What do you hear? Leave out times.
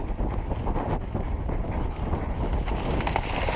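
Heavy wind buffeting on a jockey-mounted action camera's microphone at the gallop, with the irregular drumming of horses' hooves on turf.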